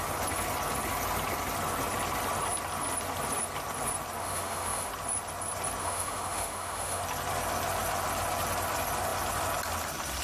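Small milling machine running as it takes the final milling pass along the last flat of a square drive on a jaw-screw shaft: a steady motor hum with the rougher sound of the cut over it. About nine and a half seconds in come two sharp clicks, and the machine is switched off and runs down to near silence.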